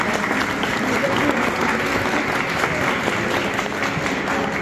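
Audience applauding: a steady round of many hands clapping in a hall.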